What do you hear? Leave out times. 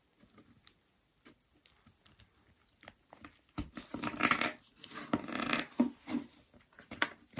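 Slimy blue gel block of a Treasure X toy being sawn into with a yellow plastic toy saw and torn apart by gloved fingers.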